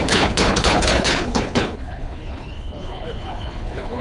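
Hammer blows on metal, quick and even at about four to five strikes a second, stopping about two seconds in.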